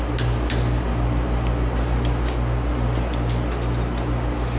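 Light metallic clicks and ticks of hand tools, a screwdriver and wrench on the Jacobs engine brake adjusting screw of a Caterpillar 3406B cylinder head, scattered irregularly while the brake lash is set. A steady low hum runs underneath.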